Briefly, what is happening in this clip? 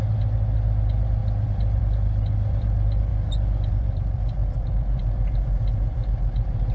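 Diesel engine of a Volvo VNL780 semi truck idling steadily, with no change in engine speed.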